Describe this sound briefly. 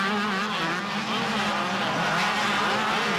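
Motocross bikes racing, their engines revving up and down in rapid swoops as riders brake and accelerate through the corners, more than one bike heard at once.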